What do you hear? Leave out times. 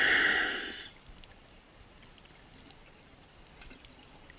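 Scuba diver breathing through a regulator underwater.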